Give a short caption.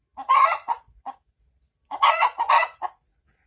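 Hen's egg-laying cackle: runs of short clucks, each run ending in a loud, drawn-out squawk.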